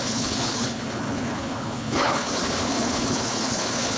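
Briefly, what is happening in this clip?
Hot water extraction carpet-cleaning wand worked across carpet in strokes.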